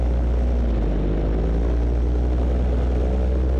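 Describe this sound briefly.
Model airplane's motor and propeller heard from an onboard camera, running hard with a strong low wind rumble on the microphone.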